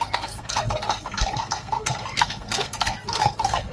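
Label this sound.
horse hooves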